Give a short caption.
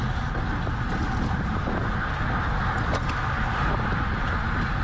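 Steady wind rushing over the microphone of a camera on a bicycle moving at racing speed.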